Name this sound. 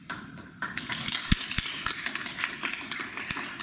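applause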